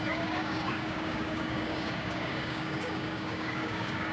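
Distant jet airliner's engines running on the runway: a steady, even noise with a constant low hum underneath.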